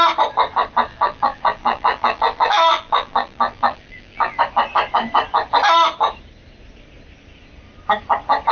Making Eggs - 39 Alston, UK - Fresh Eggs
These ladies where making fresh eggs
England, United Kingdom, 27 March